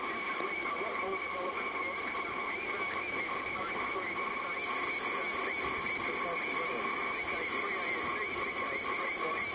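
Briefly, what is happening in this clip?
An off-air recording of a 160-metre AM voice transmission, replayed over the air and heard through the speaker of a Seacom 40B 160-metre transceiver: a voice half-buried in band noise.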